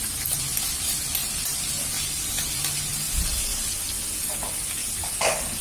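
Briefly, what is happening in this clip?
Wet blended garlic, pepper and dried-shrimp paste frying in hot oil in an aluminium wok.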